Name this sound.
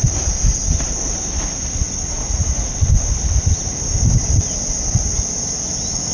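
insects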